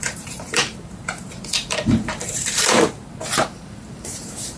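Clear plastic stamp sheet being handled and laid down on a desk: faint rustles and a few light clicks, the loudest about three seconds in.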